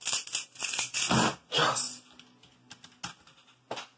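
Pyraminx puzzle turned very fast in a speedsolve: a quick run of plastic clicks and rattles, ending with a loud knock about one and a half seconds in, then a few faint clicks.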